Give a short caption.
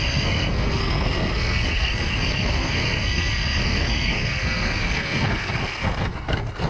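Arrma Mojave 6S RC truck at full speed: its brushless electric motor whines, the pitch rising and falling several times with the throttle, over a heavy rumble of tyres tearing through dry grass and wind buffeting the side-mounted camera.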